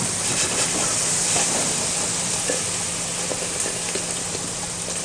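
Steady sizzle of freshly fried potato cubes in a frying pan as they are slid out onto a plate, with a few faint ticks. The sizzle eases slightly toward the end.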